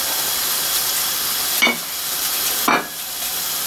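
Fish fillets and egg noodles sizzling steadily in oil and stock in a wok, with two sharp clicks of wooden chopsticks against the pan, about two and three seconds in.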